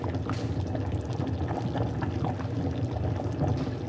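Pot of chicken soup simmering on a hot plate at medium heat, bubbling under a loosely set lid: a steady run of small, irregular pops.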